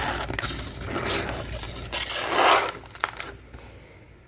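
Hard plastic CGC comic slabs in Mylar bags scraping and rustling against each other and the cardboard box as they are handled. The noise is loudest about two and a half seconds in and then dies down.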